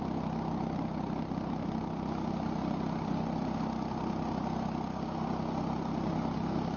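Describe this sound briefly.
Small gas engine of a homemade motorized sled running steadily at an even speed as the sled travels over snow.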